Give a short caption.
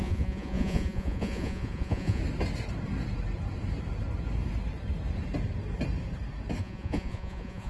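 Freight cars (tank cars and open-top gondolas) of a CSX train rolling past: a steady low rumble of steel wheels on rail.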